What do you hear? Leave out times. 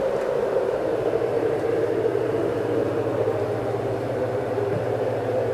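Steady whooshing noise with a low hum underneath, unchanging throughout.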